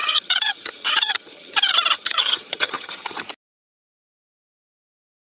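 A dog whining in a run of short, high-pitched whimpers that bend up and down in pitch; the sound cuts out completely about three seconds in.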